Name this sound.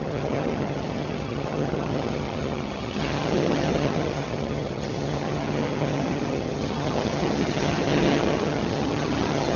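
wind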